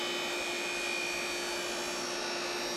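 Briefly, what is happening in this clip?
Ice skate blade being cross-ground against the spinning grinding wheel of a skate sharpening machine: a steady grinding hiss with high ringing tones that shift in pitch, over the motor's steady hum.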